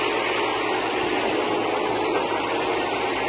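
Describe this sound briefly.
Trailer-mounted concrete pump and concrete mixer truck running while the pump is fed: a loud, steady machine drone.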